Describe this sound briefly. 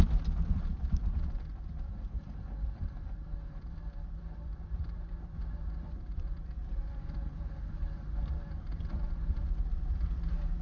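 A car driving slowly over an unpaved dirt surface.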